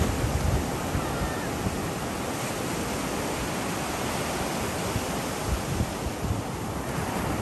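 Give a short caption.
Ocean surf washing in on a beach, with wind buffeting the microphone.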